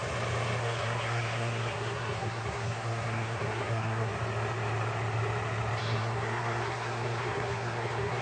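A steady low hum under an even, unbroken hiss, with a brief pitched bird call right at the start.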